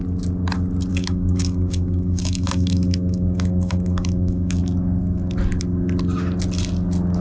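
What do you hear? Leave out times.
Eurasian tree sparrows pecking at seed in plastic feeding trays: irregular sharp clicks and crunches of beaks striking the tray and cracking seeds. A steady low hum runs underneath.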